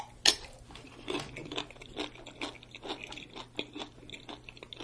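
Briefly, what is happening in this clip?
Close-up chewing of a smoked brisket rice bowl and tortilla chips: wet mouth sounds and lip smacking, with sharp crunches now and then.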